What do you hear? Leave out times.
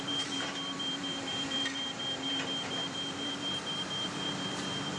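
Komatsu PC350 excavator's engine running steadily while its demolition attachment crunches and tears through broken building framing, sheeting and debris, with scattered cracks and clatters.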